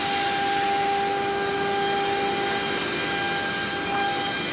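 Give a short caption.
Chencan CC-MS2030AC CNC router's spindle running with a steady high whine while the bit engraves a wooden board.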